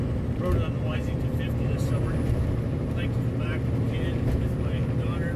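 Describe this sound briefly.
Truck engine and tyre noise heard from inside the cab while driving at steady speed.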